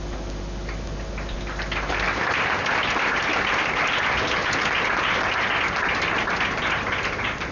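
Audience clapping: a few claps start about half a second in, build into steady applause through the middle, and thin out near the end.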